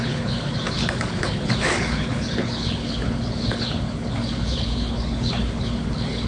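Small birds chirping, a run of short falling chirps repeated every half second or so, over a steady low hum. A few sharp clicks come about a second in.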